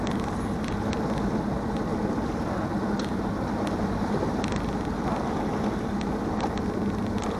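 Small fishing boat under way: a steady low motor hum with wind and water noise. A single sharp click comes near the end.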